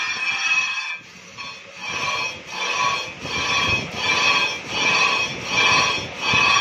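Metal screeching as a crankshaft is machined on a lathe, the tool cutting into the spinning journal and throwing sparks. The screech swells and fades a little more than once a second.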